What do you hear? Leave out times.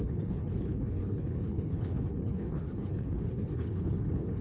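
Cabin noise inside an Airbus A320-214 in flight: a steady low rumble of airflow and its CFM56-5B jet engines, with a faint constant hum above it.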